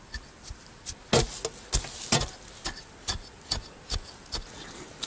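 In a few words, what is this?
hand rubbing mud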